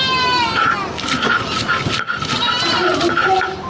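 A goat bleating: one long wavering call at the start, then shorter calls later on. A sharp knock of the stone roller on the grinding stone comes about two seconds in.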